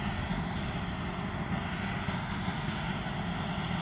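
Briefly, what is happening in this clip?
Claas Jaguar 840 self-propelled forage harvester and its trailing truck working steadily: a constant engine drone with a steady high whine on top.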